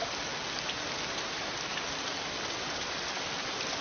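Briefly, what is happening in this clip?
Heavy rain pouring down onto rocks and hard ground, a dense steady hiss.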